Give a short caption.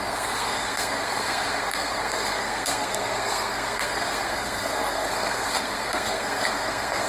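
Metal spatula scrapers scraping and tapping on a frozen steel ice-cream-roll pan as ice cream is spread flat and scored into squares.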